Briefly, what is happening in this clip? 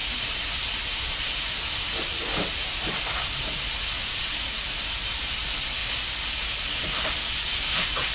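Food sizzling in a frying pan, a steady hiss.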